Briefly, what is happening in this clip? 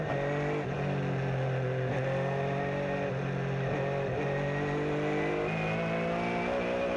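Chevrolet Beretta Trans-Am race car's V8 engine at racing speed, heard onboard. The revs climb through the gears and fall away under braking for the corners, several times over.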